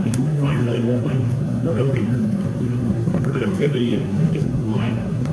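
A man in the audience speaking, asking a question or making a comment, over a steady low hum.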